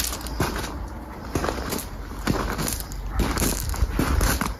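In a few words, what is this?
footsteps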